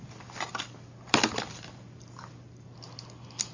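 Three short, sharp clicks close to the microphone, the loudest about a second in and another near the end, over a low steady hum.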